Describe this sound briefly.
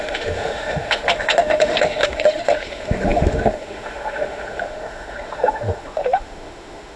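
Underwater hockey heard underwater: a rapid scatter of sharp clicks and knocks from sticks and the puck striking the tiled pool floor, over gurgling water and a steady hum.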